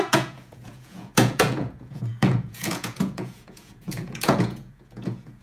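Hollow knocks and clunks of a 40A (1½-inch) PVC pipe assembly and its fittings being handled and turned, about a dozen sharp strikes, some with a short hollow ring.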